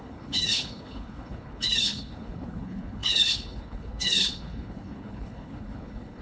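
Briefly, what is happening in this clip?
Blue jay calling.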